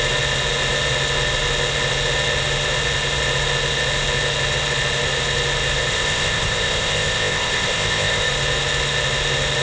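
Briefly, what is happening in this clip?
Micropolis 1325 5.25-inch full-height MFM hard drive, with a 3600 RPM spindle and rotary voice-coil head actuator, seeking continuously through a random-access benchmark. Its head seeks run together into a steady, dense mechanical buzz over the hum of the spinning platters.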